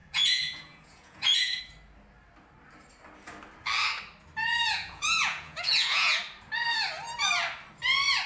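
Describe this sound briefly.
Indian ringneck parakeets giving loud, harsh squawking calls in quick runs, with short pauses between the runs.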